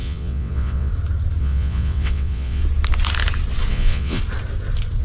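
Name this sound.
compound bow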